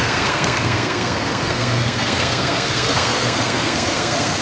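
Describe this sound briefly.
Post-war O-gauge toy trains running on a three-rail layout: a steady rumble and rattle of wheels and motors on the track, with a low steady hum underneath.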